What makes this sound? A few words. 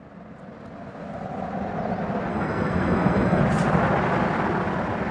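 background noise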